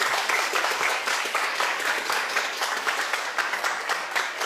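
Crowd applauding, with many hands clapping together in a dense, steady run.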